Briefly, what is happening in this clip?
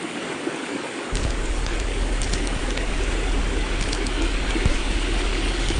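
Shallow stream running and trickling over rocks and small cascades, a steady rushing hiss.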